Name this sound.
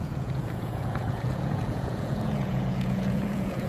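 car engine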